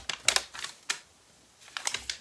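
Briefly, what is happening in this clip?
Sheets of paper being handled and unfolded.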